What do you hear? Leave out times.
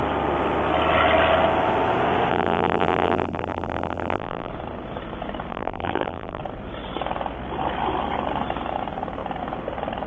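Paramotor engine and propeller running steadily, its pitch wavering slightly.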